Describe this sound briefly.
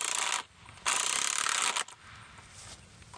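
Cordless drill driving a lag screw through an insulated fence end buckle into a wooden post, in two runs.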